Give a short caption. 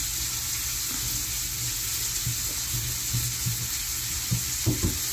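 Hands spreading softened margarine over a thin sheet of stretched dough on a work surface: a steady faint hiss with a few soft knocks.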